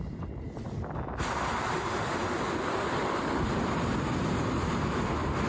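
Hot-air balloon's propane burner firing: a loud, steady roaring blast that starts suddenly about a second in and keeps burning to the end.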